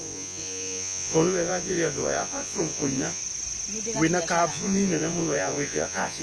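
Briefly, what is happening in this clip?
People talking over a steady, high-pitched chorus of crickets that runs on without a break beneath the voices.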